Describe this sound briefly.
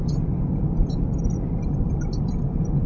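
Steady low hum of background room noise, with faint clicks and scrapes of a spoon against a pot and skillet as cooked rice is scooped into the pan.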